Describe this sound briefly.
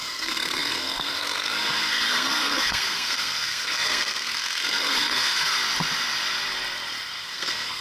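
Motocross motorcycle engine revving up and down through the gears as it rides a dirt track, heard from a camera on the bike, its pitch rising and dropping again and again.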